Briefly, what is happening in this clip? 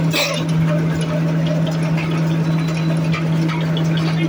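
Coconut husk pulverizer running at a steady speed with a strong, even hum.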